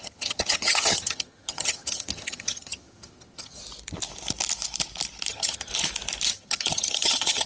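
Foil wrapper of a Topps football card pack crinkling and tearing open in irregular rustling bursts, loudest about half a second in and busy again through the last few seconds.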